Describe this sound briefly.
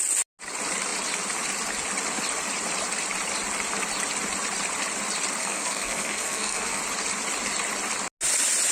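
Spring water running down moss-covered channels and small cascades, a steady rushing noise.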